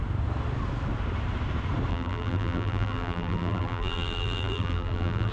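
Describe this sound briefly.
Jawa 42 motorcycle's single-cylinder engine running steadily at low road speed while riding, heard from on the bike.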